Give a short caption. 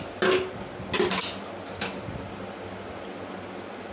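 Stainless steel utensils clattering and clinking against each other and the steel sink as dishes are washed by hand.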